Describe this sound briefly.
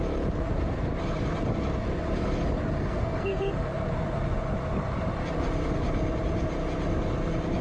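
A motorcycle on the move: steady engine and road noise throughout.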